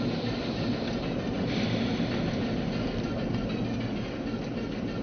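Steady low road and engine rumble heard inside the cabin of a moving car, easing off slightly near the end.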